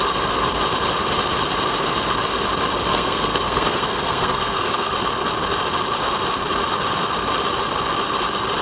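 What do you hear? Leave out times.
Kawasaki Versys-X 250 Tourer's parallel-twin engine running steadily at cruising speed on the highway, mixed with wind and road noise.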